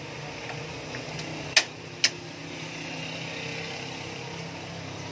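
Steady low mechanical hum, with two sharp clicks about half a second apart around one and a half seconds in.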